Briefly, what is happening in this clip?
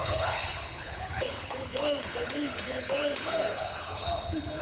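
Spectators and players talking and shouting over one another in an echoing gym, with a basketball bouncing on the hardwood court during play.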